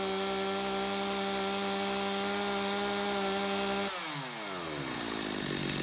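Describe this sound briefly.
Stihl chainsaw's two-stroke engine held at full throttle on the bench, screaming at a steady high pitch.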